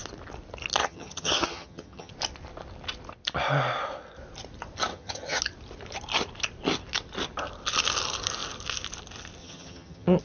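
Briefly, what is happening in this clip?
Close-miked eating sounds: chewing spicy tteokbokki and glass noodles.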